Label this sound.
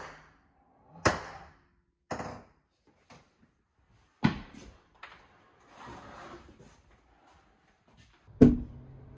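car door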